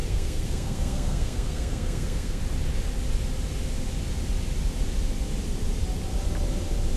Kidricevo, Slovenia - disused factory resonance
this factory building is slowly being dismantled, but in the meantime a performance group is rehearsing a new theater piece in it. this however is recorded from far, far (hundreds of meters) down one passageway, in the heart of the building, with sounds of the rehearsal, the rest of the factory complex, and the world outside resonating in the air.
Kidričevo, Slovenia, 18 June 2012